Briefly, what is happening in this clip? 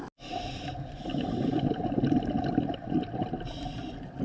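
Scuba regulator breathing heard underwater.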